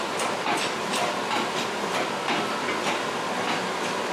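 Lift mechanism clicking in a quick, slightly irregular series, about three clicks a second, as it slowly hoists the outer housing of a Fairchild J44 turbojet up off the turbine shaft.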